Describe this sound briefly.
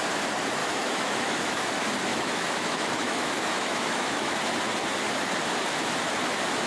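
Groundwater spring in flood after heavy rainfall, its water gushing from a stone outlet and churning down a stone spillway as white water: a loud, steady rushing of water.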